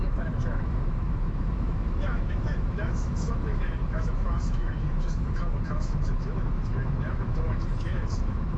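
Steady low rumble of tyres on a wet freeway, heard from inside a moving car, with muffled talk from a news broadcast playing over it.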